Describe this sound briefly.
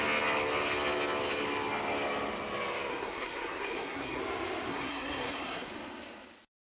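Lockheed L-1011 TriStar's Rolls-Royce RB211 turbofan engines as the jet flies past.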